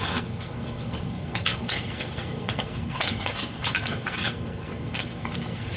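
Plastic packaging and a folded paper sheet rustling and crinkling as they are handled and unfolded, in irregular crisp crackles.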